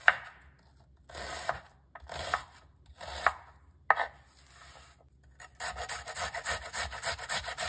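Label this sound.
knife chopping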